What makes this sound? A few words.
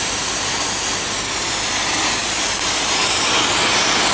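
steam locomotive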